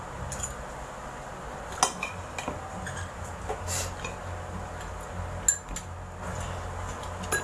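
Metal spoon clinking and scraping against a plate and bowl while eating, a sharp clink every second or two at irregular moments, over a low steady hum.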